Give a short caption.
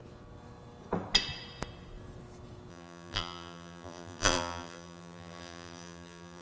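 Metal clanks and clinks from a metal wrench being fitted onto a valve's removable seat and body, about six knocks in small groups, each ringing briefly.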